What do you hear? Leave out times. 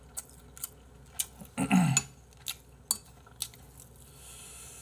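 Utensils clicking and scraping against bowls while eating, in scattered sharp clicks, with chewing in between.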